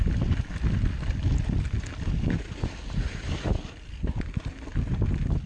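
Wind rumbling on an action camera's microphone as a mountain bike descends a dirt forest trail, with frequent short knocks and rattles from the bike jolting over roots and rocks.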